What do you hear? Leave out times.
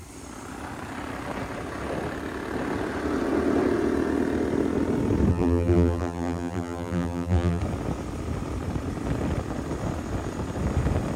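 Police siren yelping, a fast up-and-down wail, over the low rumble of idling engines.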